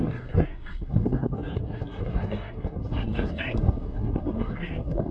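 Wind buffeting the microphone in a steady low rumble, with players' shouts carrying across an open football pitch, loudest about three seconds in and near the end.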